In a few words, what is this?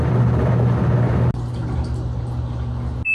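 washing machine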